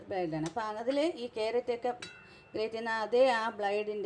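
A woman speaking, with two sharp clicks from a plastic box grater being handled on the counter, one under a second in and one about two seconds in.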